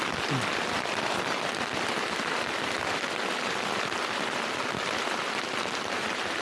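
Steady rain falling on and around a teepee tent, heard from inside its open doorway: an even hiss with many small, sharp ticks of drops striking.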